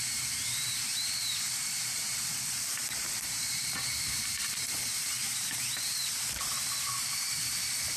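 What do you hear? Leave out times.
Forest ambience.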